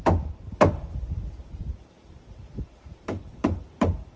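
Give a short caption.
Hammer blows on wood.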